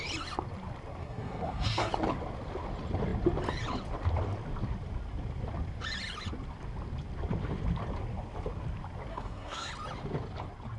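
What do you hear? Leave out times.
Wind buffeting the microphone in an open boat at sea, a steady low rumble, with water lapping at the hull and about five short hissing splashes spread through.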